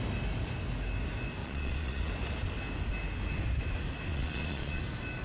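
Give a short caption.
Double-stack intermodal well cars rolling past.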